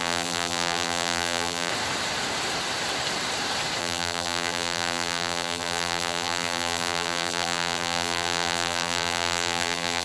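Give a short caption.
Steady rain falling on dense foliage and a pond, a dense even hiss of drops splashing on leaves and water.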